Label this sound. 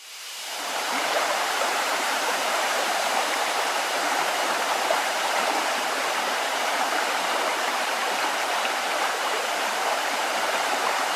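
stream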